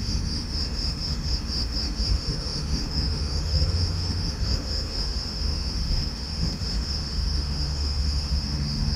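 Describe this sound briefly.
Crickets chirping in a steady, evenly pulsing high trill, over a low rumble from farther away.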